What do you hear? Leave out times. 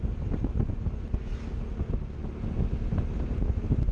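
Wind buffeting the camera microphone on a moving Piaggio MP3 three-wheeled scooter, with the scooter's engine running steadily underneath.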